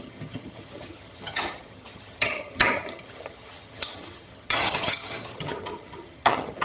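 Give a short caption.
Steel parts of an injector clamping device being handled, fitted and set down on a metal workbench: irregular clanks, knocks and clicks.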